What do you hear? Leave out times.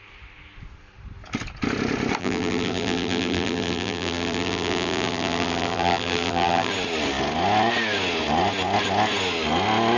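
Maruyama 26cc two-stroke brush-cutter engine (34 mm bore) running after an easy-start recoil pull.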